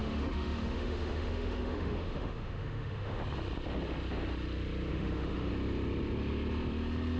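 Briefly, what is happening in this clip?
AKT TT 200 DS motorcycle's single-cylinder engine pulling under way, with wind and road noise.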